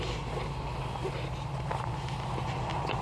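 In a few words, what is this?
car engine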